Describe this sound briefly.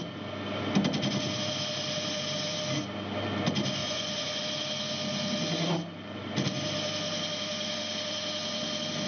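Metal lathe running with a single-point tool cutting across the face of a lawnmower pulley, machining off a weld repair: a steady motor and gear hum with the scraping of the cut.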